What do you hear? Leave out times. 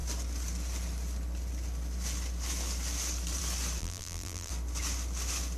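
A cat licking the inside of a thin plastic shopping bag, the plastic giving faint, irregular crinkles and rustles. A steady low hum runs underneath.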